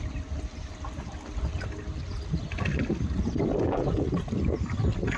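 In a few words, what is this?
wind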